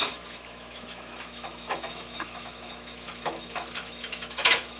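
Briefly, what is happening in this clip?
Wurlitzer 1400 jukebox's Simplex record-changing mechanism cycling after a 45 has played.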